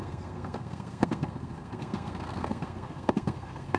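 Alpine slide sled running down the concrete track: a steady low rumble with wind on the microphone, broken by a few sharp knocks as the sled jolts along, twice about a second in and again near the end.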